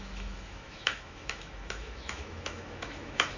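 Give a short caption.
Homemade foam slime, made with shaving cream and glue, being stretched and squeezed by hand, giving sharp pops and clicks at irregular intervals, about a dozen in all.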